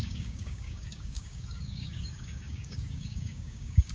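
Wind buffeting the microphone as an uneven low rumble, with faint scattered chirps of small birds over it. A single short low thump about four seconds in.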